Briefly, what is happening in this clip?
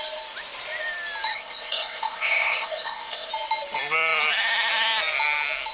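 A flock of fat-tailed sheep bleating: a string of wavering calls from several animals, scattered and overlapping.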